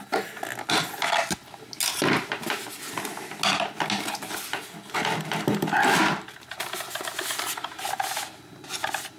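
Irregular clicks, knocks and short scrapes of hand tools and plastic model parts being handled and put down on a wooden workbench.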